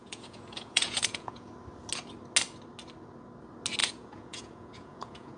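Pocket knives and small metal gear clicking and clinking against each other as they are picked up and gathered by hand: a scatter of short, sharp clicks, the loudest about a half and two and a half seconds in.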